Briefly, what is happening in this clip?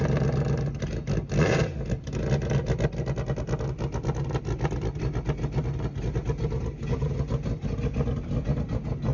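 Turbocharged jet ski engine running steadily, blipped briefly a couple of times.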